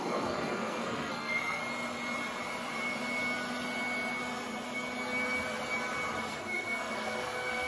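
Royal commercial upright vacuum running as it is pushed over carpet: a steady motor and airflow rush, with a thin high whine that sets in about a second in.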